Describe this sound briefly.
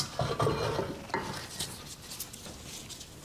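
A BMW E46 rear brake disc is handled and slid onto the wheel hub.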